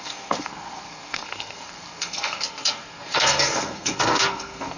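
Scattered sharp clicks and knocks with some rustling, thickest about three and a half to four and a half seconds in: handling noise and small knocks against the machine.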